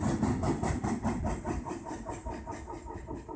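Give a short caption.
Two DB Schenker Class 6400 diesel-electric locomotives run past at speed hauling a long steel train.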